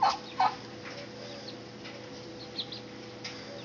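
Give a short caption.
A backyard poultry flock of chickens, guinea fowl and turkeys clucking and calling.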